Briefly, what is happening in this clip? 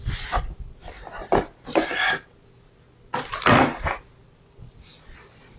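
A small cardboard game box being opened and handled: a string of short knocks, scrapes and rustles as the lid comes off and the box and its contents bump the tabletop.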